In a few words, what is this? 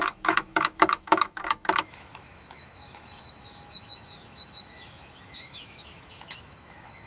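birds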